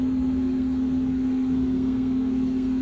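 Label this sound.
hum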